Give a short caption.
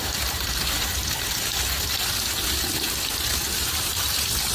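Snowstorm noise: a steady, even hiss with a fine crackle.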